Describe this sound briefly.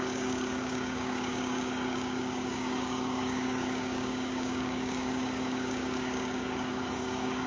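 Small portable engine-driven machine of a rail-welding crew running steadily at constant speed, giving a continuous even hum with a strong low tone.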